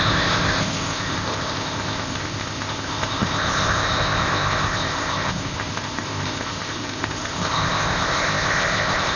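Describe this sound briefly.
Diesel engine of a loaded tractor-trailer truck running at low speed while it is manoeuvred in reverse, its revs rising and easing several times.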